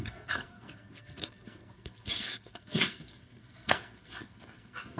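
Dog barking: a few short, scattered barks and yips, with the loudest bark near the end.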